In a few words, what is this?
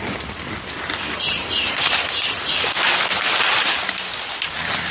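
gorilla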